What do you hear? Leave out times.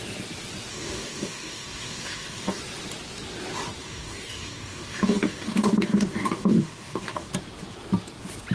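Metal clicking and knocking on a cast-iron jointer base as a stuck part is worked by hand.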